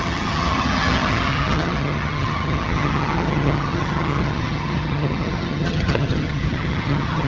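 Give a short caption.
Wind noise on the microphone of a moving bicycle.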